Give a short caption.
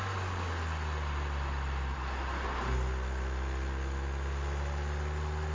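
Toyota MR2 Spyder's 1.8-litre four-cylinder engine pulling the car uphill, its pitch rising through the revs and dropping back at gear changes several times.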